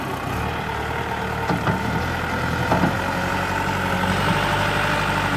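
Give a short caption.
Diesel farm tractor with a front loader running steadily, its engine note stepping up and down as the driver works the bucket into a pile of dirt.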